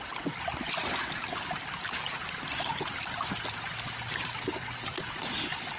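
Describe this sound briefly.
Shallow stream running over rocks, a steady trickling rush of water. Scattered sharp clicks and snaps stand out above it as a dog gnaws and tugs at a rotten, waterlogged log.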